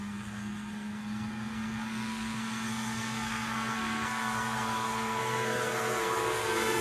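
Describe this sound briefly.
Powered parachute's engine and propeller throttling up.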